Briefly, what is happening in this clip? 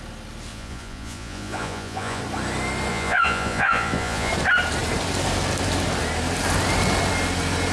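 Jeep Wrangler JK pulling itself up a steep, leaf-strewn gully on its winch, the winch and engine working under load.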